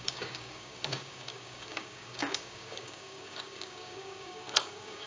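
Small irregular clicks and taps of a tiny screw and metal parts being handled and fitted inside a 2006 Mac Pro 1,1's case while a Wi-Fi card is screwed down, over a faint steady low hum.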